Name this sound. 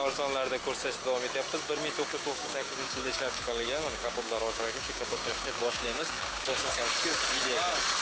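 car engine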